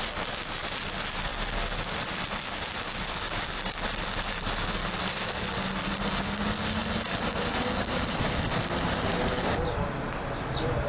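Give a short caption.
Stick (shielded metal arc) welding arc crackling and sizzling steadily while a bead is run around the edge of a round steel plate.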